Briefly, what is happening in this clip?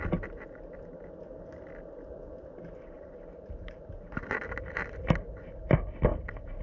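Handling and water noise from an underwater camera being put into a river.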